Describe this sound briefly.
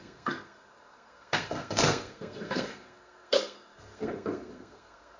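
Kitchen clatter of dishes and pots being handled.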